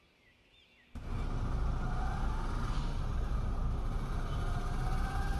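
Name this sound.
traffic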